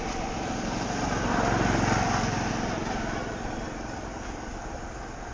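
A motorbike passes by, its engine growing louder to a peak about two seconds in and then fading away.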